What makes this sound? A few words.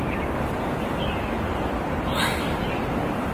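ambience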